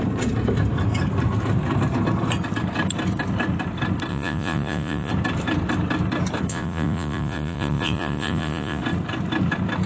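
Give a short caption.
Small fishing boat's engine running steadily, with many light clicks throughout.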